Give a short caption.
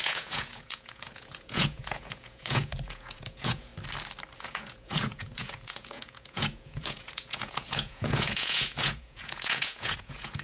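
Bluebubble Cream, a thick and glossy slime with marshmallow beads, being squished and stretched by hand, giving a dense, continuous run of crackling bubble pops.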